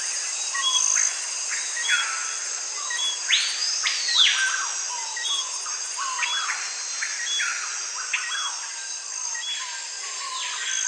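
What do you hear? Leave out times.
Birds calling over a steady insect chorus.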